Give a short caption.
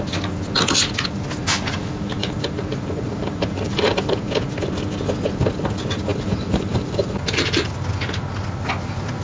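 Scattered light clicks and knocks of wooden discs and a threaded steel rod being handled in a wooden jig, with a nut on the rod being tightened with a metal wrench.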